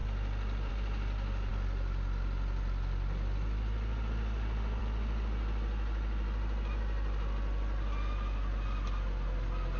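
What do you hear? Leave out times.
Diesel engine of a heavily loaded log truck running steadily under load as the truck crawls up a deep-mud slope, its tyres churning through the mud.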